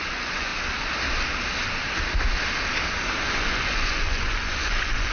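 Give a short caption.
Steady rush of river rapids heard from on board a whitewater kayak.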